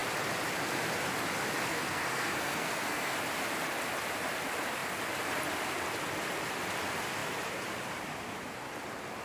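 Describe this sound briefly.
Heavy rain pouring, a loud steady hiss.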